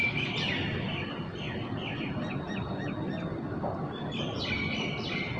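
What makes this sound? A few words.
bird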